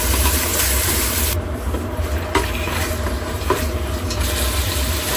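Sliced pork frying in oil in a stainless steel pot, a steady sizzle as it is stirred with wooden chopsticks, with a couple of light clicks partway through.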